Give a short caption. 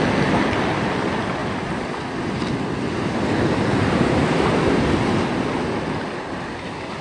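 Surf breaking on a pebble beach with wind buffeting the microphone, swelling and easing in waves.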